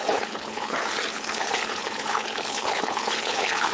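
A rod stirring a thick, wet fermenting mash of squished tomato and insect frass in a plastic bucket: a soft, steady wet churning with faint small clicks. The mash is stirred to work air into it.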